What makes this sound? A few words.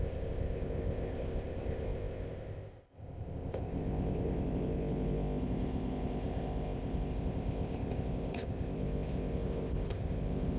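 car engine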